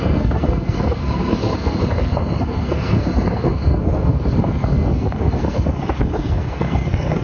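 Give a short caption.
Steady wind buffeting the microphone of a moving vehicle, mixed with the vehicle's running noise.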